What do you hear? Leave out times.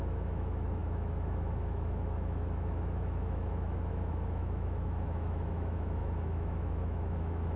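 Cessna 172's piston engine and propeller running at a steady setting, a continuous deep drone with a steady hum above it, as heard inside the cabin.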